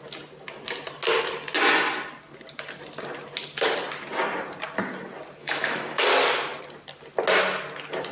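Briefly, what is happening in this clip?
Packing tape pulled off the roll in about seven short, loud rips while being wrapped around a cardboard tube joined into thin plastic water bottles, with crinkling and handling noise of the plastic between the rips.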